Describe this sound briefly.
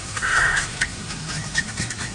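Scattered clicks and scrapes of a cleaver working on a snake.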